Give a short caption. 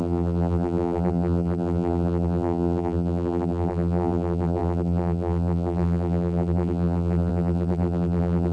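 A 2017 Honda N-BOX Custom kei car's 660 cc turbocharged three-cylinder engine running at a steady cruise on an expressway, its low drone blended with tyre and road noise.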